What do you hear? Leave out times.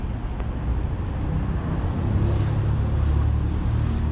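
Street traffic on wet roads: cars passing with engine rumble and tyre hiss on wet asphalt, swelling and fading several times over a steady background wash.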